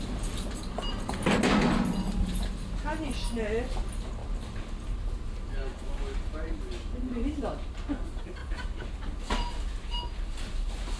refrath, lustheide, billigmarkt, verkaufsraum
noch nicht auf der aktuellen google map- aber inzwischen errichtet - gebäude einer billigmarktkette - hier eine aufnahme aus dem verkaufsraum
soundmap nrw - social ambiences - sound in public spaces - in & outdoor nearfield recordings